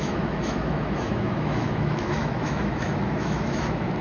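Steady low hum of background noise with faint, soft ticks about every half second.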